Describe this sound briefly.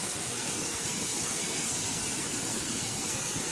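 Water pouring over a low dam's spillway in a steady rushing roar.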